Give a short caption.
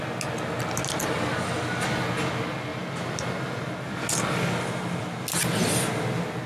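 Scattered computer keyboard and mouse clicks: a few single clicks and a short cluster of keystrokes.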